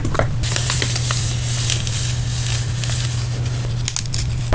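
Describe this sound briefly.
Hands handling a cardboard mailer box and rolls of decorative PET/washi tape: crinkling, rustling and the crackly tearing of tape being unrolled and peeled, with a few sharp taps, over a steady low hum.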